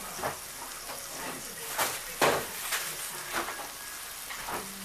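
Chicken breasts frying in butter in a nonstick pan: a low sizzle broken by scattered pops and crackles, the loudest a little after halfway.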